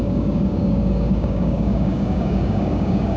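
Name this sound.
backhoe loader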